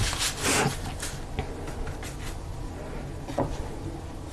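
Bristle brush stroking thick oil paint onto canvas: several short brushing swishes, the brightest just under a second in.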